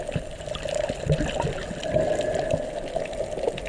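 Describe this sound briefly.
Underwater ambience heard through the housing of the camera that is filming the dive: a steady, muffled watery rush with scattered clicks and knocks.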